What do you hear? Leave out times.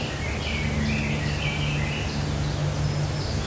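Woodland songbirds chirping.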